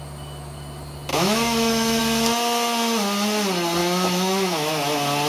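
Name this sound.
chainsaw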